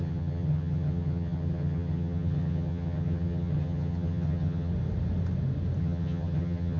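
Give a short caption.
Steady low drone inside the cabin of an Embraer E190 climbing after takeoff: its two GE CF34-10E turbofans and the airflow past the fuselage, heard from a window seat over the wing. The drone is deepest and strongest at the low end and does not change.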